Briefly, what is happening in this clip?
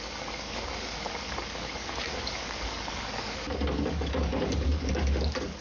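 Hot oil in an electric deep fryer sizzling around frying pommes dauphine balls.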